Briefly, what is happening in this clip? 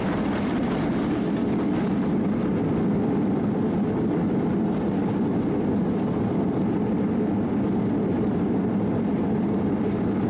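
Cabin noise of a Boeing 737 rolling out on the runway just after landing.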